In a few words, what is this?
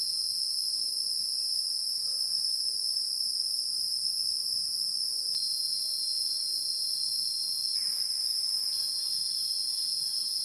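insects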